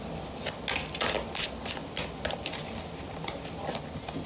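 A tarot deck being shuffled by hand: quick papery snaps and swishes of cards sliding against each other. They come thick for the first two and a half seconds, then more sparsely.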